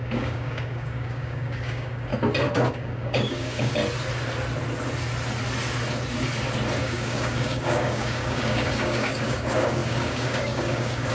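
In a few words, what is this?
pan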